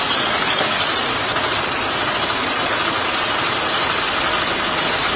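Steady vehicle engine noise heard from inside a cab, an even sound with no distinct changes.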